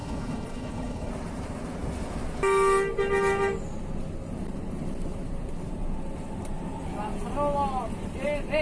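Bus horn sounding a loud two-part blast about two and a half seconds in, over the steady running of the bus's engine and road noise heard from inside the cab. A voice is heard briefly near the end.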